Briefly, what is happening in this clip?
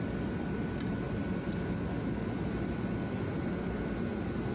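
Steady blower-like drone of a running machine with a faint constant whine, and a few light metallic clicks from a socket and extension working on bolts under the car.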